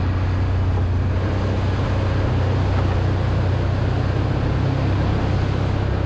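Can-Am 1000 ATV's V-twin engine running steadily under way, a constant low hum with broad ride noise over it.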